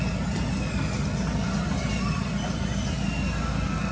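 A steady low engine rumble, with faint high whistles or chirps above it.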